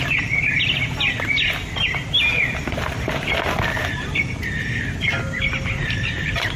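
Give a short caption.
Birds chirping and singing steadily, with a few sharp knocks and scrapes from a spade digging soil in a large planter pot.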